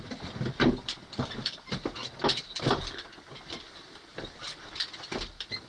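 Footsteps crunching and scuffing on the loose rock and gravel floor of a mine tunnel, an uneven run of steps with a few louder knocks about half a second in and around two seconds in.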